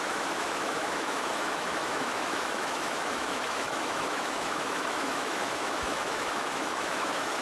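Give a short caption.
A gentle stream of running water, flowing with a steady, even rush that does not change.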